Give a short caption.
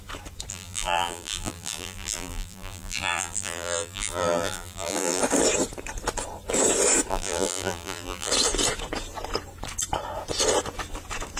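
Close-miked eating sounds: a person chewing and slurping spicy stew with noodles and soup-soaked fried dough sticks, in irregular wet bursts, with a few louder slurps.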